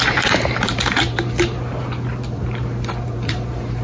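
A few faint clicks and taps from a plastic Sprite bottle being handled and its screw cap twisted, in the first second and a half, then near silence.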